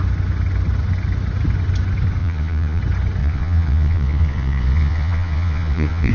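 A Mitsubishi Pajero's engine idling steadily, an even low hum.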